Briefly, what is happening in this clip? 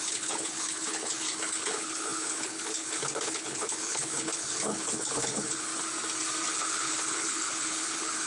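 Robot vacuum running: a steady motor hum with a constant tone and a high whine, broken by irregular clicks and knocks.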